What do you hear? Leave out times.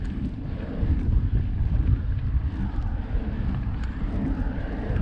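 Wind buffeting the camera microphone on a moving bicycle: a steady, uneven low rumble.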